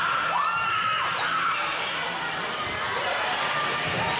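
Sounds of an indoor volleyball match: sneakers squeaking on the court in short rising-and-falling squeals and balls being hit and bouncing, over steady crowd noise.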